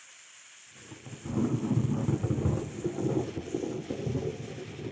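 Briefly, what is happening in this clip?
Heavy rain hissing steadily.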